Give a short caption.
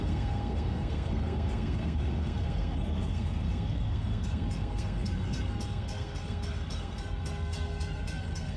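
Indiana Rail Road freight train passing close by: locomotive and freight cars rumbling with wheel rattle, slowly fading as the train pulls away.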